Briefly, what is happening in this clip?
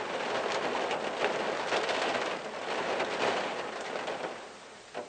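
Rain falling on a 1974 Valiant's windshield and body, heard from inside the car.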